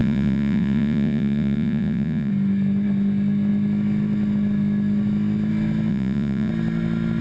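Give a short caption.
Triumph sport motorcycle's engine running hard at track speed, heard from on the bike.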